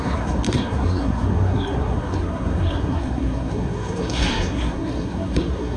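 Snap-on plastic lid being worked off a small deli cup of homemade slime, with a sharp click about half a second in, then fingers poking into the soft slime.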